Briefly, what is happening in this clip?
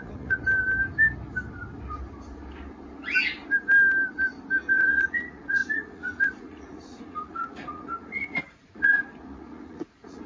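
A person whistling a simple tune in short, clear notes that step up and down in pitch, to a cockatiel chick.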